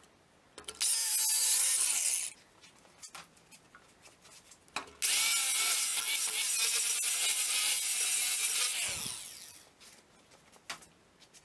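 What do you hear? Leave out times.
Cordless angle grinder grinding steel sheet metal in three bursts.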